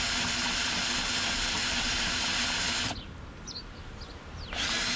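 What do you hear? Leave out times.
Cordless drill used as a starter, spinning over a nitro RC boat engine to prime it: two short blips.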